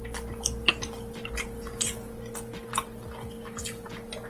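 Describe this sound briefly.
Close-up chewing of rotisserie chicken skin and meat.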